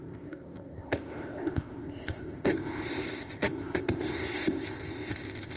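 Aerial fireworks bursting overhead in a string of sharp bangs, several close together about four seconds in, with a crackling hiss of sparks in the middle of the run.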